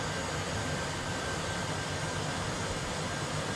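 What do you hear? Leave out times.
Steady cockpit background noise of an Airbus A320 full flight simulator: an even rush of simulated engine and airflow sound with a faint high whine, the jet running on approach.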